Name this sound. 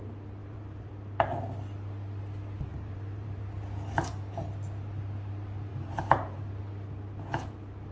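knife chopping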